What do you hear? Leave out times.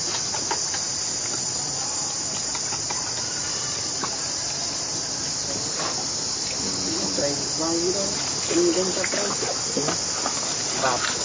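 Steady high-pitched insect chorus, a continuous shrill drone.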